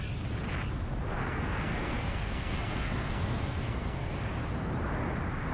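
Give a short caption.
Heavy wind noise from air rushing past a skydiver's head-mounted camera microphone while falling through cloud: a loud, steady rumbling roar.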